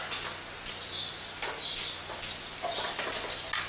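Hushed room after laughter dies down: faint shuffling and a few small clicks and creaks from people in folding chairs, with a sharper click near the end.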